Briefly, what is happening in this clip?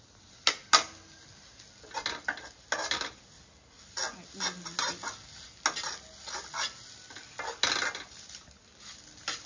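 Metal spatula scraping and clinking against a stainless steel pan as food is stirred.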